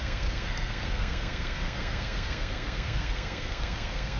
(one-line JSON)
{"title": "while windows are open, Maribor, Slovenia - autumn windy storm", "date": "2012-10-07 17:47:00", "description": "autumn sonic panorama of floating leaves and passers-by caught in the moment of unexpected haste", "latitude": "46.56", "longitude": "15.65", "altitude": "285", "timezone": "Europe/Ljubljana"}